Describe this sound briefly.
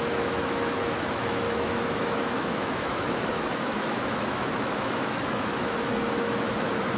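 Automatic tunnel car wash running: a loud, steady rushing noise, with a steady hum that fades in and out.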